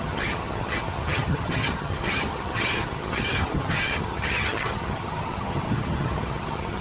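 Cordless hand power tool run in about eight short trigger bursts, roughly two a second, each a brief whir of the motor spinning up. The last few bursts are a little longer, and the run stops about four and a half seconds in.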